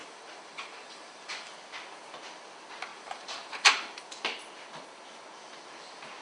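Scattered light clicks and knocks, with a sharper knock about three and a half seconds in and another just after.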